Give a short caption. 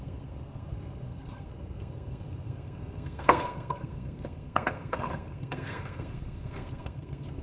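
A wooden spatula scrapes and taps in a stainless steel sauté pan as diced onion is stirred over a gas burner.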